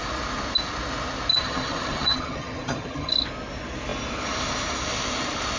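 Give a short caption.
Hot air rework station.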